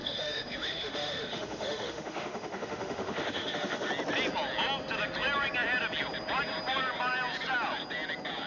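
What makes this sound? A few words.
river rapids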